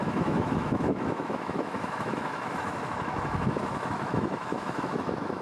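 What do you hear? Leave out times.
Single-cylinder diesel engine of a walk-behind two-wheel tractor running steadily under load as it works through flooded paddy mud.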